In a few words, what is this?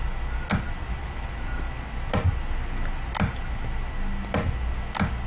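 clicks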